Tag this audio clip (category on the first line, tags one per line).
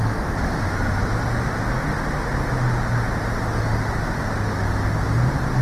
Soundscapes > Nature
artistic-intervention
natural-soundscape
field-recording
modified-soundscape
alice-holt-forest
soundscape
Dendrophone
data-to-sound
sound-installation